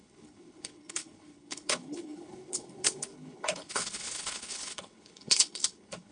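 Kitchen shears snipping and clicking on a live blue crab, a handful of sharp separate clicks. About three and a half seconds in comes a second or so of scrubbing on the crab's shell, then a few more clicks.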